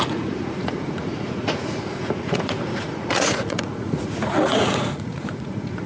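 Shrink-wrapped trading-card box being handled: faint ticks and rustling of the plastic wrap, with two louder rustling scrapes about three and a half and nearly five seconds in.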